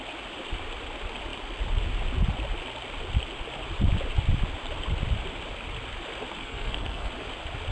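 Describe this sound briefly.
Shallow stream flowing over stones between ice and snow banks: a steady rushing, gurgling water sound. Short low thumps on the microphone come and go several times.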